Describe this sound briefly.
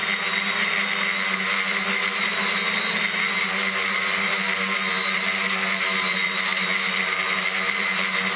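Quadcopter's electric motors and propellers whining steadily, heard up close from a camera mounted on the craft, the pitch wavering slightly.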